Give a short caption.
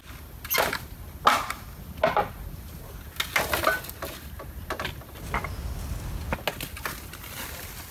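Machete chopping into a green bamboo pole.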